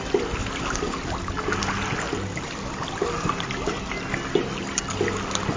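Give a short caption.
Lake water lapping and trickling at the shore: a steady wash broken by many small splashes and clicks.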